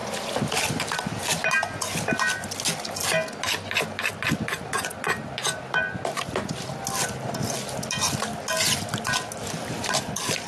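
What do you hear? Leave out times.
Metal spoon stirring chopped chili and garlic in a stainless steel bowl, clinking and scraping against the metal in quick, irregular strokes with a short ring from the bowl.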